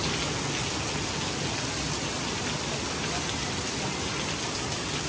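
Steady rain falling, an even hiss that stops abruptly near the end.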